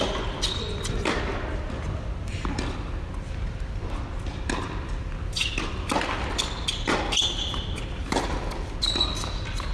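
Tennis balls being struck and bouncing on an indoor hard court: irregular sharp pops of ball on racket and ball on court, the loudest about seven seconds in, with a few short high squeaks between them.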